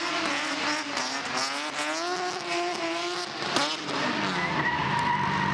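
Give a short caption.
BMW E36 drift car's engine revving up and down repeatedly as it slides through the corners, with the rear tyres squealing and skidding. The tyre squeal holds steadier in the later part.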